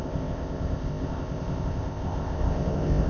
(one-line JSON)
{"title": "Berlin: Vermessungspunkt Friedel- / Pflügerstraße - Klangvermessung Kreuzkölln ::: 27.08.2011 ::: 02:35", "date": "2011-08-27 02:35:00", "latitude": "52.49", "longitude": "13.43", "altitude": "40", "timezone": "Europe/Berlin"}